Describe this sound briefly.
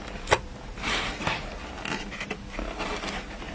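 Double-sided tape being pressed and rubbed around a pumpkin stem with the fingers and its backing peeled away: soft rubbing strokes.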